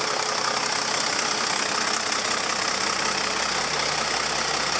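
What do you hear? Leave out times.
Caterpillar 3306 PC aftercooled inline-six turbo diesel running. It idles.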